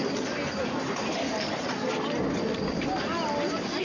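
Low murmur of an audience chatting in a large hall, with scattered sharp clicks and knocks through it.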